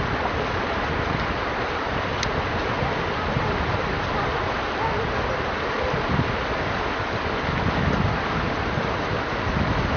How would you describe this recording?
On the bridge over the Lososinka river. You can hear the water gurgling, children talking and shouting, someone passes by, at the end you can hear the voices of adults, then a man shakes the snow from children's sledges.